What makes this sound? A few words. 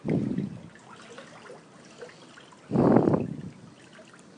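water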